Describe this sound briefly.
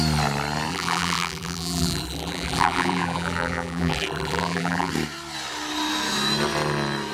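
Radio-controlled model helicopter in flight: a continuous engine-and-rotor drone whose pitch rises and falls as it manoeuvres, dipping briefly in level a few times.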